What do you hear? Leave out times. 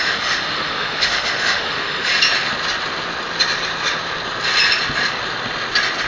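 Band saw blade sharpening machine grinding the blade's teeth one at a time.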